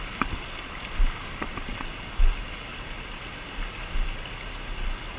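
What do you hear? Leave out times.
Steady rush of a fast-flowing river current, with irregular low thumps and a few faint clicks over it.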